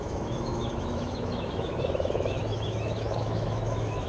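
Many short, high chirps and twitters from small animals, repeating throughout, over a low, steady hum.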